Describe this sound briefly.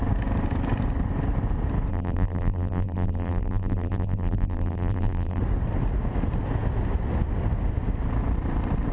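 BMW F650GS single-cylinder engine running at a steady cruising speed, heavily mixed with wind rushing over the helmet camera's microphone.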